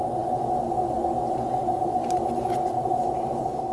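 A steady low drone of several held tones from the soundtrack of a video artwork, with a couple of faint clicks about two and a half seconds in.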